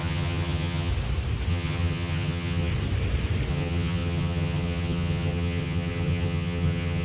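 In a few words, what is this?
fountain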